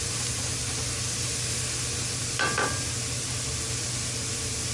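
Minced pork with onion, garlic and tomato sizzling in a nonstick wok as it is stirred with a wooden spatula, over a steady low hum. Two quick ringing clinks come about two and a half seconds in.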